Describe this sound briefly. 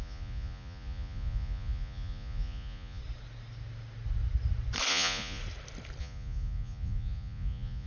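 Three sharp cracks with a short ring after each, from shots of a .357 Western Rattler big-bore air rifle firing slugs at a coconut 50 yards off, heard from the target end.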